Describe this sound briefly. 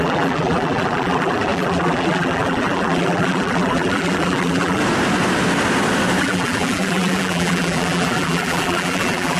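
Montreal Metro rubber-tyred train approaching along the track.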